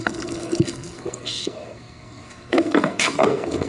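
Water poured from a plastic water bottle into a plastic blender jar, a faint trickle with small drips. About three seconds in comes a short burst of louder, sharper sounds.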